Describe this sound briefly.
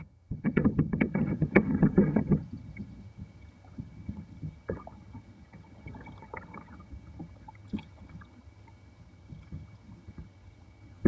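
Handling noise on a kayak: a camera being gripped and set in place.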